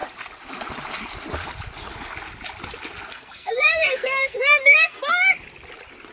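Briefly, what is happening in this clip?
Water splashing as children swim in shallow lake water.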